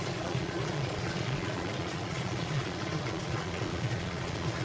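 A steady rushing noise with a low hum under it, unchanging throughout.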